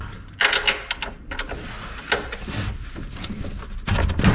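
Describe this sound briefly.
Hand ratchet and socket clicking in short, irregular runs, with metal clinks, as a 17 mm oil drain plug is loosened.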